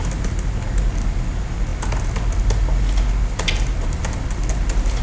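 Typing on a computer keyboard: irregular key clicks at an uneven pace, over a steady low hum.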